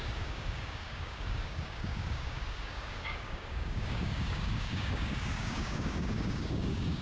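Wind buffeting the microphone in loud, uneven gusts over a steady rush of water spilling over a small weir.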